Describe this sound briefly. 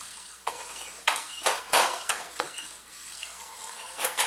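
Nerf foam-dart blaster being worked and fired.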